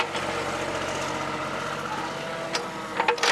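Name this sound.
excavator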